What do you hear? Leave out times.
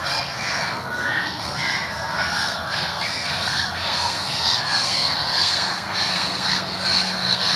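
A continuous background chorus of many birds calling over one another, over a low steady hum.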